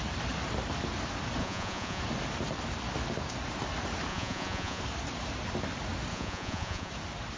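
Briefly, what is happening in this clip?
Steady rain falling, with many separate drops striking close by and water dripping off an awning edge.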